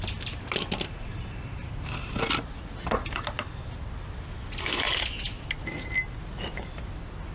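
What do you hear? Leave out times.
Pliers pulling the slot wedges out of a burned-out compressor motor stator: scattered clicks and short scrapes as the wedges come free and are dropped.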